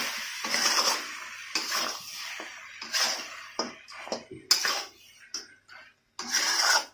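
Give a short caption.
Metal spatula stirring and scraping a thick chicken masala around a metal kadhai, a run of irregular scraping strokes with brief pauses. The spatula works along the bottom of the pan, where the dry masala starts to stick.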